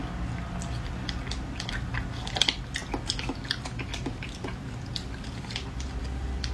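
Close-miked mouth sounds of eating a jelly sucked from a small plastic stick sachet: irregular wet clicks and smacks, the sharpest about two seconds in.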